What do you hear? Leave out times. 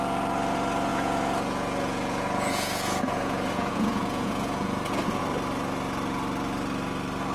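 Red Rock mini towable backhoe's small engine running steadily under load, driving the hydraulics while the bucket digs through mud and rocks.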